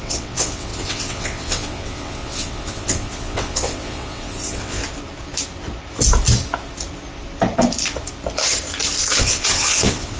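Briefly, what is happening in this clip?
Retail packaging of a gimbal being handled and opened.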